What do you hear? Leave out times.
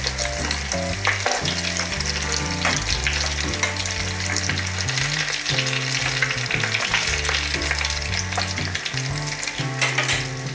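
Breaded chicken drumsticks deep-frying in a small pot of hot oil.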